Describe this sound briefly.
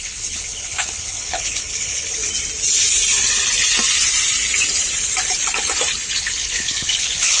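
Tangra fish pieces frying in hot mustard oil in a wok.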